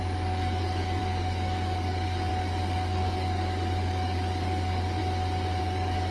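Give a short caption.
Metcal HCT2-120 hot air rework station running steadily: the low hum of its internal air pump with an even hiss of air from the hot air pencil, and a faint higher whine above it, all unchanging.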